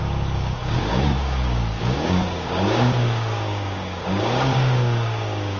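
A 2023 Ford Bronco's 2.3-litre EcoBoost turbocharged four-cylinder runs just after start-up, heard from behind the truck. It holds a high idle that drops about half a second in, then is revved a few times, the longest blip about four and a half seconds in.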